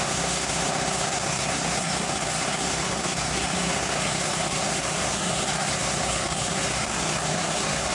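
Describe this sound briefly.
Small engine-driven water pump running steadily, a constant mechanical drone.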